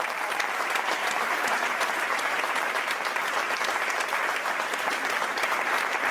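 An audience applauding, a dense steady clatter of many hands clapping.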